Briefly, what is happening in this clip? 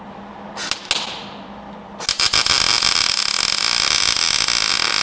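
Arc welding on a steel truck frame crossmember.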